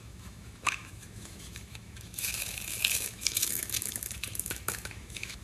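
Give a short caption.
Two sharp clicks as a plastic case is opened.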